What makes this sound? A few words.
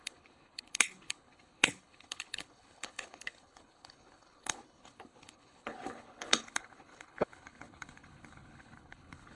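lighter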